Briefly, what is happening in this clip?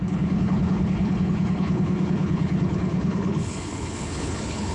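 Diesel locomotive AGE 36009 pulling the Pak Business Express out of the station, its engine a steady low drone.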